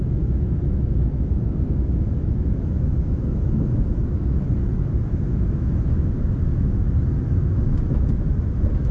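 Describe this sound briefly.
Cabin noise of a Daegu Metro Line 3 driverless rubber-tyred monorail train running along its elevated guideway: a steady low rumble.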